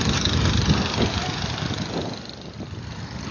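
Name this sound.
breaker hammer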